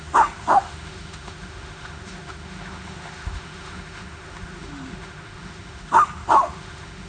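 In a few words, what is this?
dog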